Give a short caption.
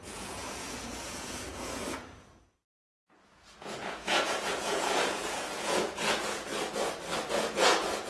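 Hand rubbing and stroking pastel onto a canvas.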